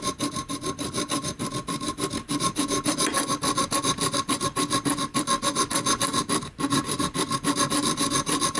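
The file on the jaws of MIG welding pliers (Welpers) rasping back and forth across copper pipe clamped in a vise, in fast, even strokes several a second, with a steady ringing note under the strokes.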